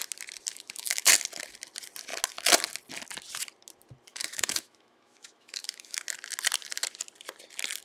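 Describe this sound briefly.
Plastic-foil trading card pack wrappers crinkling and tearing as packs are ripped open and handled, in dense bursts of rustling and crackling with two short pauses.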